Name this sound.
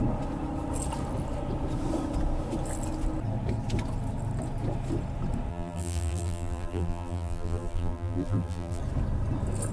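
outboard motor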